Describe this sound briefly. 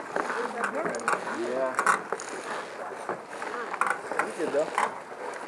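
Footsteps and knocks on the wooden planks of a cable-and-rope suspension bridge, with scattered clicks from its rigging and creaking of wood and rope.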